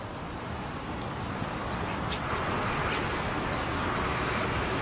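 Steady outdoor background noise, slowly growing louder, with a few faint, short bird chirps near the middle.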